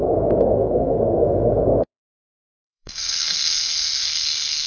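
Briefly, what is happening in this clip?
Snake hissing.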